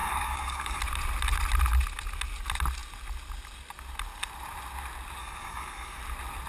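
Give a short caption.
Mountain bike riding downhill: wind buffets the microphone in a steady low rumble while the tyres hiss and crunch over dirt and gravel.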